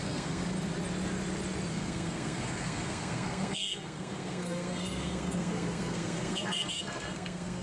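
Busy night-time city street traffic, a dense steady rush of vehicles under a constant engine hum. Short car-horn toots sound about four seconds in and again about three seconds later.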